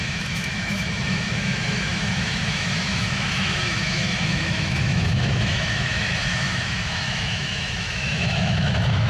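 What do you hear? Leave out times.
Dassault Rafale M fighters taxiing, their twin Snecma M88 turbofans running at low power: a steady low rumble with a thin high whine.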